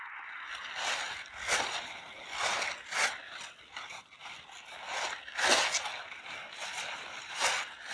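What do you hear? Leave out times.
Plastic tarp crinkling and rustling as it is pulled from its bag, unfolded and shaken open, in a run of loud, irregular crackles.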